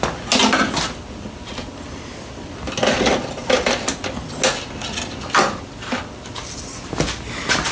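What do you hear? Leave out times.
Scattered light clicks, taps and rustles of parts being handled, coming in clusters with quiet gaps between.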